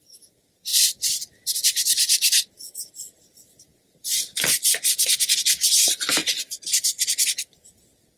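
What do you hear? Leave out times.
Ink brush bristles dragged and scratched across paper in quick strokes, a dry rubbing hiss. It comes in groups.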